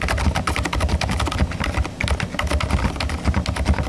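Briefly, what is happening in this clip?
Continuous fast typing on a Thinkway Tauche.T 301 mechanical keyboard fitted with Peach Soda silent linear switches: faint, very quiet keystrokes in a dense run.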